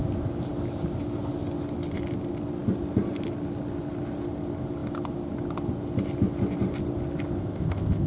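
Two cats crunching dry kibble from plastic bowls, a scatter of small crisp crunches and clicks that grows busier in the second half, over a steady low hum.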